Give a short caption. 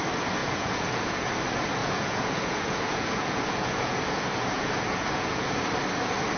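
Steady machine-like room noise, the kind a fan or air conditioner makes.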